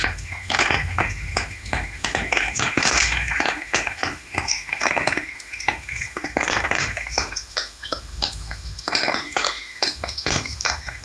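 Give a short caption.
A stray cat chewing pieces of cooked veal: a quick, irregular run of wet clicks and smacks from its jaws, over a steady low rumble.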